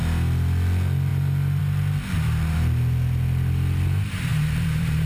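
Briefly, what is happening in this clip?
Motorcycle engine pulling under way, heard from a camera on the front fork. The engine note climbs, drops and climbs again a few times with throttle and gear changes, over a steady rush of wind and road noise.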